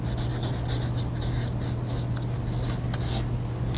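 Marker writing on a paper flip-chart pad: a quick run of short strokes that stops about three and a half seconds in, over a steady low hum.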